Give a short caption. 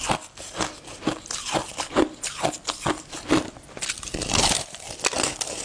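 A person biting and chewing a block of packed crushed ice close to the microphone.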